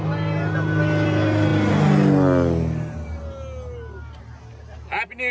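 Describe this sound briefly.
A motor vehicle passing close by.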